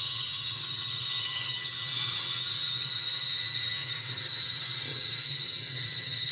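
Band saw running steadily, its blade cutting through a wooden board being fed along a pencil line. A steady motor hum sits under a high whine and the hiss of the cut.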